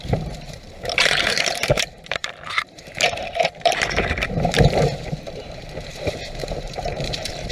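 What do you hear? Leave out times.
Dry leaves crunching and rustling underfoot, with bare branches scraping and twigs snapping as a person pushes through dense brush. The sound comes in uneven clusters with many sharp cracks, and is loudest in a few stretches.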